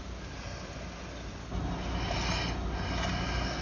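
Drained canned corn kernels sliding out of a tilted can into a mixing bowl of ground beef and beans: a faint, soft pattering that picks up a little under two seconds in.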